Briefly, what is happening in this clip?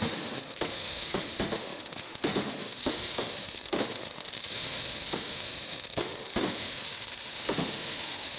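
Fireworks display.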